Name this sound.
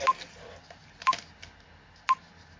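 countdown timer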